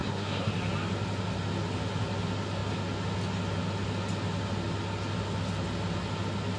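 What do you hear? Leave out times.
Steady low machine hum, unchanging, with a few brief faint clicks as fried prawns are peeled and eaten by hand.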